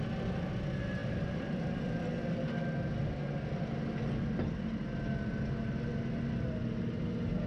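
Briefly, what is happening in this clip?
Claas Arion tractor's diesel engine running steadily as it tows a muck spreader, heard from right behind the tractor's hitch.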